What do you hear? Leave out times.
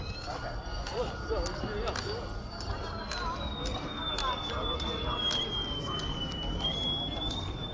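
Outdoor crowd ambience: faint scattered chatter over a low rumble, with frequent small clicks. A thin high whine runs through it, drifting slowly down in pitch and back up.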